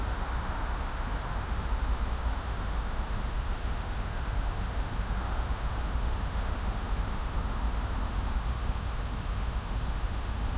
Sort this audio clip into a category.
Soundscapes > Nature